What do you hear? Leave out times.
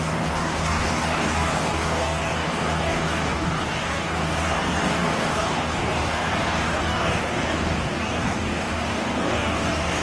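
Mt. Washington Cog Railway diesel-hydraulic locomotive M2 running steadily, its engine giving an even low hum under a wide noisy wash.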